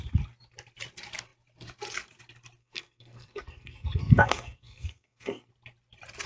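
Dry phragmites reed stalks rustling and knocking together as they are gathered into a bundle and tied with twine: scattered short clicks and crinkles, with a louder rustle about four seconds in.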